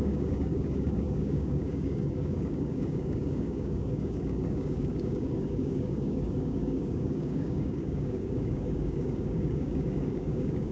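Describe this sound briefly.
Steady low rumble of an Airbus A320 airliner in flight, heard inside the passenger cabin: engine and airflow noise.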